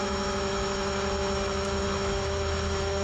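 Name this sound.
hum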